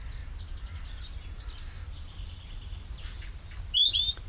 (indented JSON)
{
  "title": "Sunday morning stroll",
  "date": "2011-04-10 13:52:00",
  "description": "Sunday morning, spring, birds, Barr Lane, Chickerell",
  "latitude": "50.63",
  "longitude": "-2.50",
  "altitude": "33",
  "timezone": "Europe/London"
}